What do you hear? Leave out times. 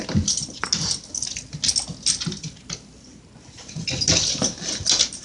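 A dog playing with a fabric toy in its mouth.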